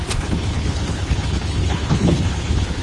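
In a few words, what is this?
car engine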